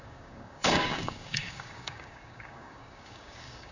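A single shot from a 10mm Springfield XD(M) Competition pistol firing a full-power 200-grain Speer Gold Dot load, about a second in, with a short echo trailing off and two faint ticks after it.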